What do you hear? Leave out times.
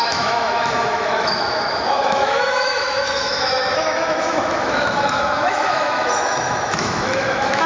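Basketball bouncing on a wooden gym floor during live play, with irregular thuds, short sneaker squeaks and players' voices calling out, all echoing in a large hall.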